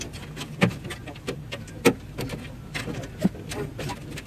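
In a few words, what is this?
I/O shield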